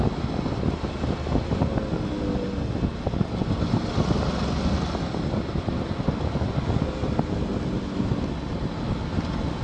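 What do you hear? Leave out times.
Motorcycle engine running at road speed with heavy wind rush on the microphone; the engine note rises and falls with the throttle through the bends, and the wind hiss swells several times.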